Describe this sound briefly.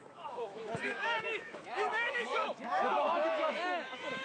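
Many voices shouting and calling over one another: players and sideline spectators at a rugby match.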